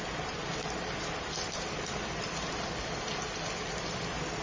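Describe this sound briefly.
Batter-coated cauliflower pieces deep-frying in hot sunflower oil: a steady sizzle with scattered sharp crackles.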